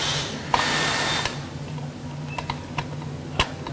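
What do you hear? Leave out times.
An 8 mm T-handle wrench turning a radiator mounting bolt on a motorcycle frame: four short bursts of scratchy, ratchet-like noise in two pairs, with a few light metal clicks between them.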